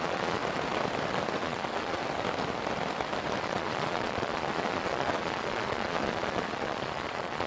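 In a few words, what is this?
rain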